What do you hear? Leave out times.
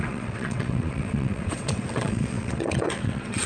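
Small scattered metallic clicks and taps as a nut is threaded onto a fence charger's terminal bolt and turned with a hand nut driver, over a steady background hum.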